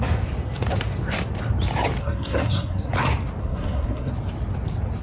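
Two dogs play-fighting: scuffling paws and bodies, with one short, louder dog sound about three seconds in. Birds chirp high in the background.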